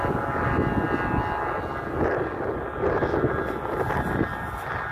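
Strong wind gusting and buffeting the microphone. At the start a steady hum of several even tones fades out within the first half-second.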